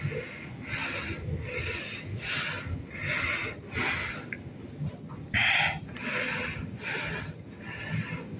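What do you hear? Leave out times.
A person breathing heavily close to the microphone.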